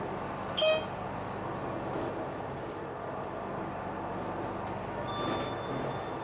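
Cabin noise of a Volvo B9TL double-decker bus on the move: steady engine and road noise heard from inside. A short, loud beep about half a second in, and a faint high tone comes in near the end.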